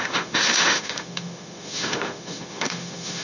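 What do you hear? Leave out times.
Paper pages of a spiral notebook being handled and flipped over.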